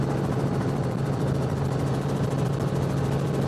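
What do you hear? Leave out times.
Helicopter in flight, heard from inside the cabin: a loud, steady drone with a strong low hum.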